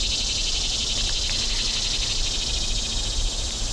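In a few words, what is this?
insects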